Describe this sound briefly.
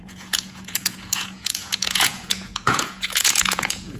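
A cardboard blind box being opened and the black foil pouch inside torn open and crinkled by hand: irregular crackling, tearing rustles.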